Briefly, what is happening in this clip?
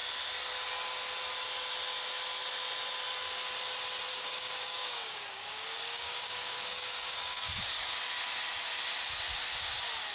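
Kawasaki corded electric drill spinning up and running at full speed with a steady whine.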